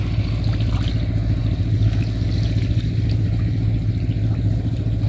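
A small engine running steadily with a low, even drone, with faint wet clicks and trickles of water over it.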